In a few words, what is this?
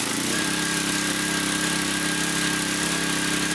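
pressure washer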